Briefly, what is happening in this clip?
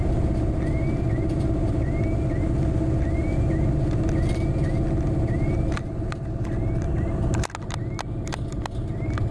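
Fire engine tanker driving, heard inside the cab.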